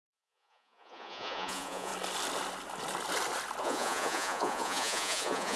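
Waders splashing and sloshing through shallow river water, close by, starting about a second in after near silence.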